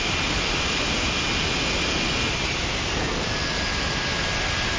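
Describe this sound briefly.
RC model jet in flight heard from onboard: a steady rush of wind over the microphone with a high engine whine.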